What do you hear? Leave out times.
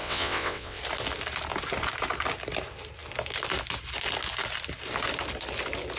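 Blocks of gym chalk crunching and crumbling as hands squeeze and knead them, giving many irregular sharp crackles over a softer, powdery crushing sound.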